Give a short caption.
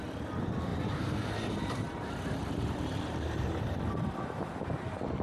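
City street traffic.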